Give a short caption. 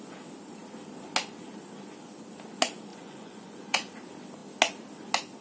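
Six sharp, short clicks at uneven intervals over steady background noise, as the plastic body of an electric multi-cooker pot is handled.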